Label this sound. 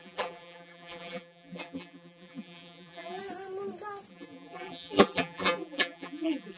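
dishes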